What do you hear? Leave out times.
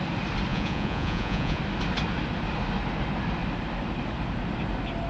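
Indian Railways freight train of covered wagons running along the track and moving away, its wheels on the rails making a steady rumble.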